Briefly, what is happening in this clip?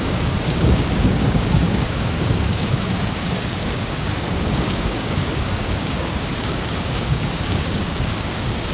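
Steady rain with low rumbles of thunder.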